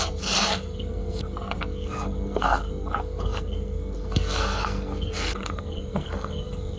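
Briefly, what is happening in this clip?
Kitchen knife cutting cabbage and carrots on a wooden cutting board: scattered, irregular sharp knocks and scrapes, over a steady hum and a faint, rapidly repeating chirp.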